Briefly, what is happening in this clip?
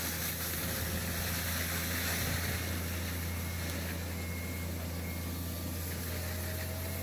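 Snowmobile engine running at a steady drone while travelling over snow, with wind noise on the microphone.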